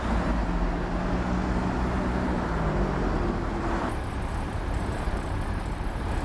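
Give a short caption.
Road traffic on a wet street: car engines and tyre noise, with engine pitch rising and falling at times.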